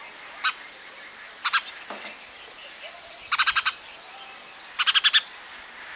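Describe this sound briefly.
House sparrow chirping.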